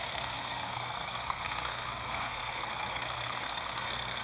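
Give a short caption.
A pack of dirt-track racing karts' engines running at speed in a race, heard played back through a phone's speaker.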